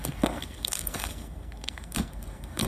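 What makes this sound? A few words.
slime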